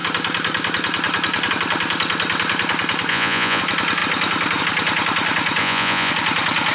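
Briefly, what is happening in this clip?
Kubota RD85 single-cylinder diesel engine of a Quick G1000 Boxer hand tractor running steadily under load while harrowing a muddy rice paddy, a rapid, even beat of firing strokes.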